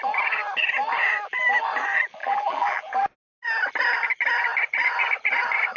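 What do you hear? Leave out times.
White-breasted waterhens giving their territorial call: a dense run of overlapping, repeated calls.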